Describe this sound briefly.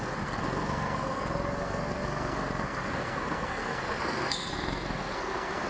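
Go-kart engine running at speed, heard from on board.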